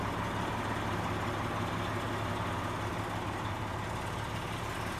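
Big Detroit diesel engine of a 1999 Oshkosh 4x4 dump truck idling steadily with a low hum.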